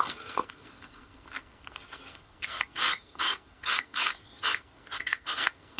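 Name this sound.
spray bottle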